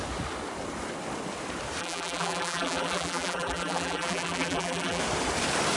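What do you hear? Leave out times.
Small waves breaking and washing up over a pebble beach.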